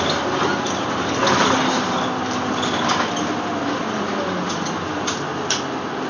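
Inside a moving route bus: steady engine and road noise with a low hum, broken by a few short clicks and rattles.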